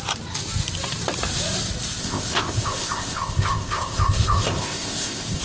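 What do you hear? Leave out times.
Poultry calling faintly in the background.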